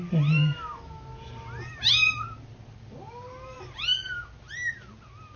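Young kitten mewing during a bath, about five high, arching cries a second or two apart, the loudest about two seconds in: distress calls at being washed and wet.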